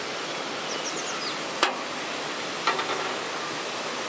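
Steady outdoor rushing noise, with two sharp knocks about a second apart near the middle and a few faint high chirps early on.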